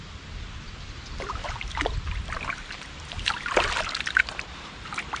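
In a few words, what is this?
water splashing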